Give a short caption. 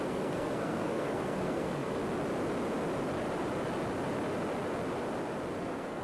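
Steady rush of wind and light-aircraft engine noise at the open door of a high-wing plane in flight, with wind buffeting the microphone.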